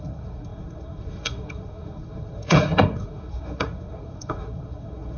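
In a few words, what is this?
measuring cup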